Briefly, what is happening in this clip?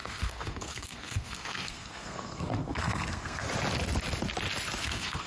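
Close rustling and crackling of moss, grass stems and forest-floor litter, with scattered sharp twig snaps, as gloved hands reach in and pick mushrooms.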